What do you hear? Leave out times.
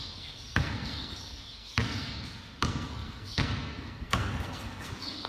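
Basketball bouncing on a concrete floor.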